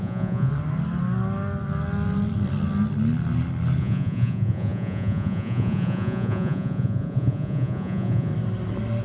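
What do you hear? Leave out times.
Several front-wheel-drive ice race car engines running hard at once, their pitch rising and falling over and over as they rev.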